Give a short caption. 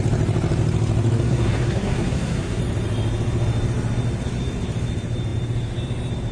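Motor vehicle engine running in street traffic.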